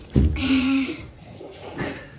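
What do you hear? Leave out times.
Children's voices, talking and shouting, with a few scattered thumps from a pillow fight.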